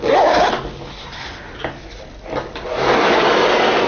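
Nylon fabric of a 5.11 Rush 72 backpack rustling and rubbing as the pack is handled: a short burst about half a second in, then a longer, louder rustle in the last second as the pack is folded over.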